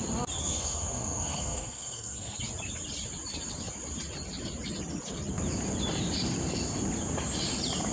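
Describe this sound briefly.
Steady high-pitched drone of insects.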